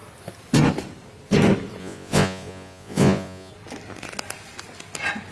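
A regular series of dull knocks, about one every 0.8 seconds: four in the first three seconds, then only a few faint clicks.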